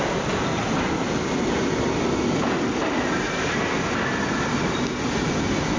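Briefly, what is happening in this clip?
R68 subway train running past the platform of an underground station: a steady loud rumble and clatter of steel wheels on the rails.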